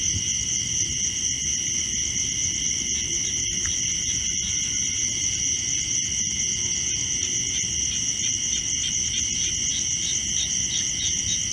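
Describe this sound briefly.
A steady chorus of chirping insects, typical of crickets.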